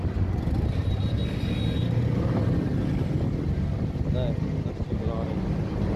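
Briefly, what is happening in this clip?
A motor vehicle engine running steadily with a low hum.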